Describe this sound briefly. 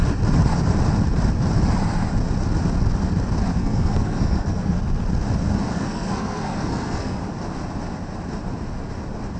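Wind noise buffeting the microphone on a moving Honda Africa Twin 1000cc motorcycle, over the rumble of its parallel-twin engine and tyres on a rough gravel road.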